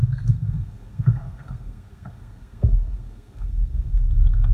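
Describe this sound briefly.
Low rumbling handling noise as a big crock pot insert is tipped and fluid soap batter pours out into a plastic measuring bowl, with a few sharp knocks of the pot.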